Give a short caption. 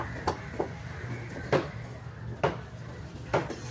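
Large knife scraping scales off a snapper on a wooden board.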